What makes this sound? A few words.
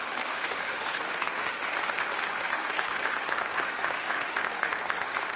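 applause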